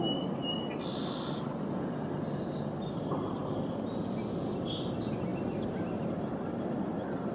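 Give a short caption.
Outdoor nature ambience: scattered short bird chirps and calls over a steady soft background hiss.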